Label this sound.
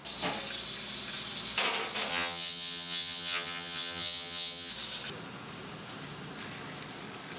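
water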